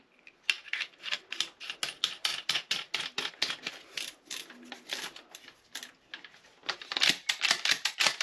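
Magazine tube cap of a pump shotgun being screwed on by hand, clicking rapidly and steadily for several seconds, louder and denser near the end as it is tightened down.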